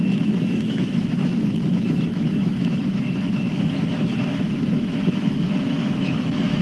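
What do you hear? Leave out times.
Steady low rumble picked up by a trackside railcam's outdoor microphone, with a faint thin high tone above it.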